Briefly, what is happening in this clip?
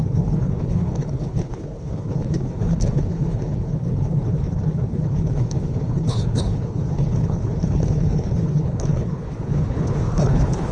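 Steady wind and road rumble on a bicycle-mounted camera while riding, with a few sharp clicks.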